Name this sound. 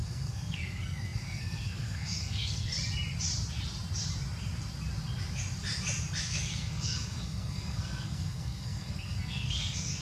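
bird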